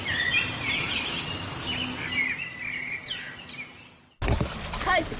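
Small birds chirping over faint outdoor ambience, with short rising and falling calls. The sound cuts out about four seconds in, and a noisier outdoor recording starts with a click.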